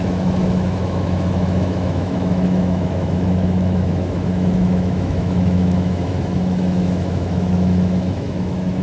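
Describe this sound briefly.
Diesel engine and threshing gear of a tracked rice combine harvester running steadily as it cuts a paddy, with a regular low pulse.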